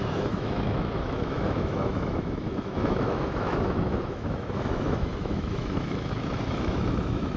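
Wind buffeting the microphone of a moving motorcycle, with the bike's engine running underneath.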